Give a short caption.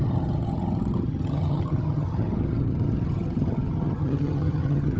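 Honda CRF dirt bike's single-cylinder four-stroke engine running at low speed, its revs rising and falling as it works over rough dirt ground.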